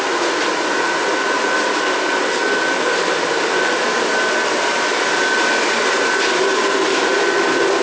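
Electric blower fan of an inflatable Christmas decoration running steadily: an even whir with a thin, constant whine and a few faint ticks.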